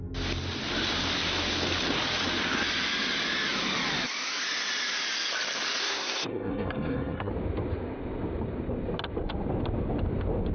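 Rushing, rumbling noise of a Lego train crash. It changes abruptly twice, and in the last few seconds it is duller, with a few sharp clicks.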